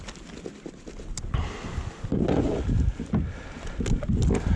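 Short knocks and rustles of a snapper being handled on a plastic kayak, the loudest a cluster of knocks about two and a half seconds in, with more near the end, over a faint hush of wind and water.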